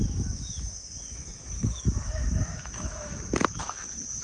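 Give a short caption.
Footsteps through orchard grass with handheld bumps, over a steady high buzz.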